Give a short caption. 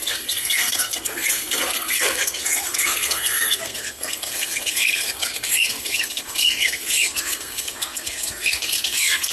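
Little black cormorant chicks begging for food: a stream of short, high, squeaky cries and chirps in quick succession, with brief lulls.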